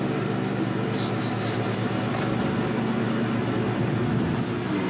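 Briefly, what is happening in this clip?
Riding lawn mower's engine running steadily as the mower travels across a field.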